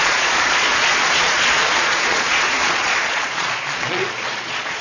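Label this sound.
applause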